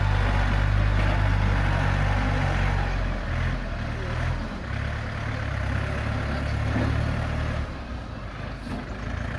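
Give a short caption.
Tractor's diesel engine running steadily as the tractor pushes and spreads crushed gravel with its front blade.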